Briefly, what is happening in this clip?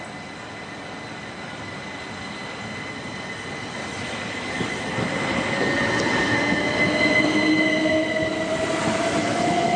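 Two coupled Southeastern Class 375 Electrostar electric multiple units coming into the station, getting steadily louder. A high steady squeal and a whine rising in pitch run over the rumble and clatter of wheels on the rails.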